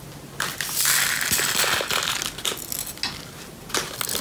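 Small plastic bags of diamond painting drills crinkling and rustling as they are handled, with a few light clicks.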